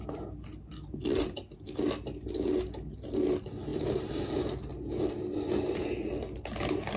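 Ridged Estrella Grill potato chips being bitten and chewed: a few sharp crunches about two-thirds of a second apart, then softer steady chewing.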